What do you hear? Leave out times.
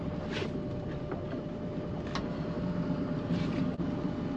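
Electric pot hauler on a small boat winding in a crab pot's rope, with a steady motor whine over a low rumble.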